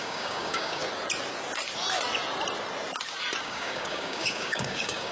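Rackets striking a shuttlecock in a badminton rally: sharp smacks about one to one and a half seconds apart, the loudest near the middle. Steady arena crowd noise runs beneath them.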